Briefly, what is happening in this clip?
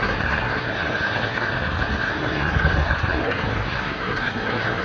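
Steady rushing noise of flash-flood water and rain over a flooded street, with a constant high tone underneath.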